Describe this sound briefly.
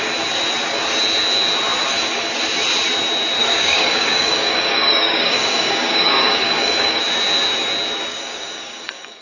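FANUC industrial robot arm running its program: a steady high-pitched whine over a constant hiss, with no clear changes as the arm moves the marker.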